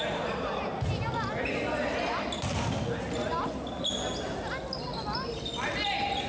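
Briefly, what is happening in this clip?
A volleyball rally in a large indoor gym: the ball is served and struck with sharp slaps against a reverberant hall.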